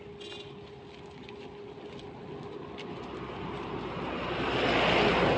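Outdoor noise with a faint steady hum, then a rushing sound that swells over the second half and is loudest near the end.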